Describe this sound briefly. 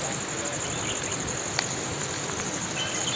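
Steady high-pitched trilling chorus of insects over a soft outdoor hiss.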